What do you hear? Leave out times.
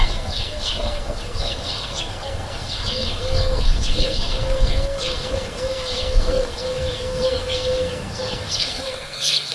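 Birds chirping in many short, rapid high notes, with a lower wavering call underneath.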